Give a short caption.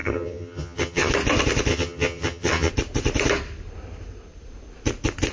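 Airsoft guns firing in rapid bursts of sharp clicks.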